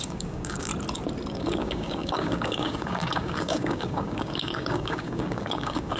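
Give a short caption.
A person chewing and biting food close to the microphone, with many irregular short clicks and smacks from the mouth.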